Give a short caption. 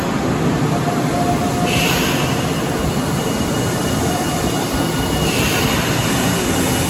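Electric trains running past each other at a station: the steady rumble of wheels on rails from a Nankai stainless commuter train and the Nankai Rapi:t β limited express.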